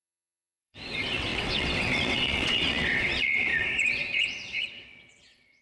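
Birds chirping over a background hiss. It starts about half a second in, gets busiest with quick chirps in the middle, and fades out about four and a half seconds in.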